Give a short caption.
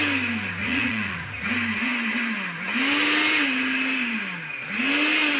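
Empty blender on a West Point FWF4981 kitchen robot (800 W motor) running.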